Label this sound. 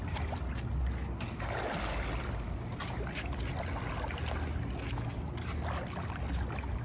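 water splashing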